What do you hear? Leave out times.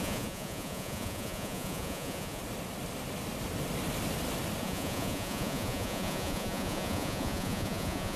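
Water pouring steadily over a low stone weir into a foaming pool: a loud, even rush of falling water.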